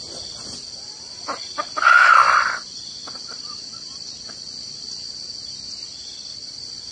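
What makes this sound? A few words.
junglefowl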